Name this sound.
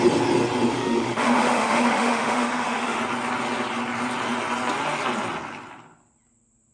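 blender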